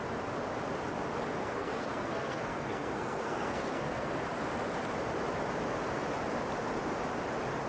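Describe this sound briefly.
Fast river current rushing over and around rocks: a steady, unbroken rush of moving water.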